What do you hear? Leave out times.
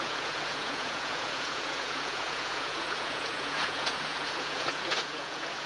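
Stream water rushing steadily over rocks.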